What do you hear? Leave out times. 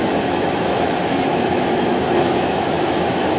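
Diesel power pack of a self-propelled modular transporter running steadily while the multi-axle heavy-haul trailer creeps along under load, a continuous even drone with no change in pitch.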